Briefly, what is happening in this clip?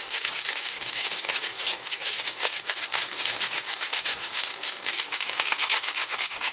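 A stiff nail brush with its bristles cut short scrubbing rapidly back and forth over metallic transfer foil and its plastic carrier sheet, pressing the foil onto a gilding-adhesive coat on a sewing machine's body. Fast scratchy strokes.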